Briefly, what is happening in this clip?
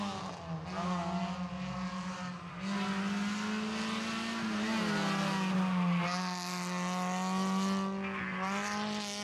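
Suzuki Swift rally car engines at hard revs, held high with several dips and climbs in pitch as the cars are driven through the stage.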